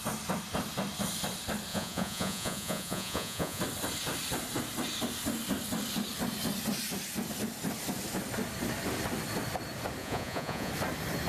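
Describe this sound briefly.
Steam locomotive working a train, its exhaust beats coming in a steady rhythm and growing louder as it approaches.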